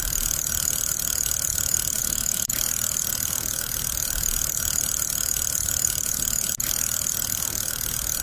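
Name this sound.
fidget spinner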